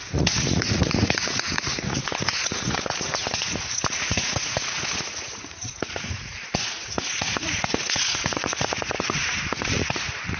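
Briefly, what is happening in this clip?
Rapid, repeated gunshots cracking in quick succession, mixed with rustling as the phone is jostled near the ground.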